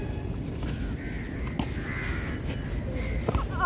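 A bird calling twice with harsh, ragged calls, about two seconds in and again near the end, over outdoor background noise. Two sharp smacks of a volleyball, the first about two seconds in and the louder of the two.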